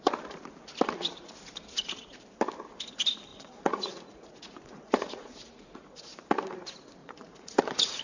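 Tennis rally on a hard court: a serve and then a string of sharp racket-on-ball strikes, roughly one every second and a quarter, alternating between the two players. Short high shoe squeaks on the court surface come between the hits.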